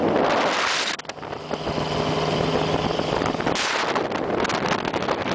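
Dune buggy running at speed with heavy wind buffeting on the microphone. For about two seconds near the middle the wind eases and a steady engine hum comes through, then the buffeting returns with rattling clicks.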